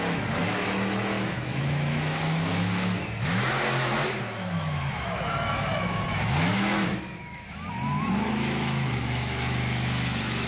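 Monster truck engine revving hard, its pitch rising and falling again and again. Two brief loud rushes of noise come about three and a half and six and a half seconds in.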